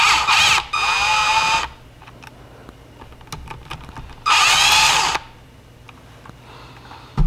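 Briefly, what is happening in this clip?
A small cordless power tool with an 8 mm socket runs in two short bursts, backing out the cam chain tensioner bolts on a Yamaha YZ250F engine.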